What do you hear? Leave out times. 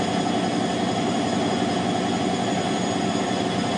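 Bosch WVT 1260 front-loading washing machine in its final spin, the drum turning at a steady speed with an even motor whine and hum. The pitch and level hold constant, with no rise or fall.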